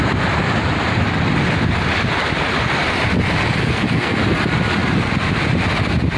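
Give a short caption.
Steady rush of a fast-flowing, swollen river in flood, with wind buffeting the microphone.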